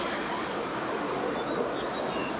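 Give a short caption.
Steady roar of city road traffic.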